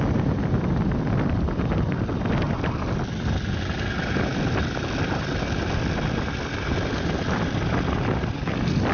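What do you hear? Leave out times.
Motorcycle engine running as the bike rides along a dirt road, mixed with heavy wind noise on the microphone.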